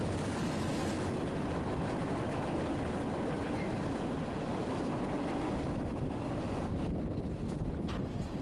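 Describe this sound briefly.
Freight cars of a long train rolling past: a steady rumble of steel wheels on rail, with continual clickety-clack over the rail joints and some wheel squeal.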